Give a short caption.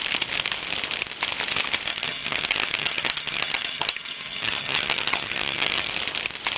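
Campfire at night with insects chirring steadily and a few sharp pops from the burning wood.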